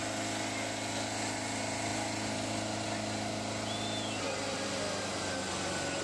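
Kubota tractor's diesel engine running hard and steady while it hauls a long train of loaded trolleys. Its note shifts about four seconds in.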